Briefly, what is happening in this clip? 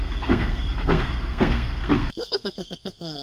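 Toy steam locomotive running on its plastic track.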